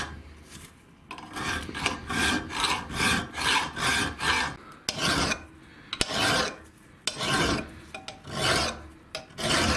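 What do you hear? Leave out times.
Flat hand file stroking across a steel tube clamped in a bench vise, smoothing down its dented surface.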